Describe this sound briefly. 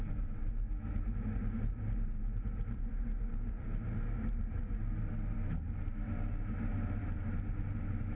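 Komatsu PC308 excavator's diesel engine running steadily, heard from the cab, its note wavering slightly now and then.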